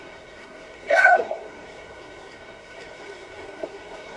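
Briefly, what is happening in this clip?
Sea water lapping and gurgling against the rocks of a calm cove, a steady wash.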